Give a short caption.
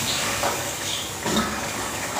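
Thick tomato sambal simmering and bubbling in a metal kadai.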